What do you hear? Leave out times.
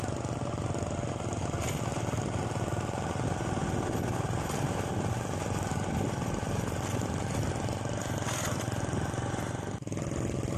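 Small motorcycle engines running as the bikes ride off along a muddy track.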